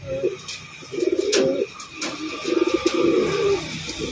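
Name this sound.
pigeon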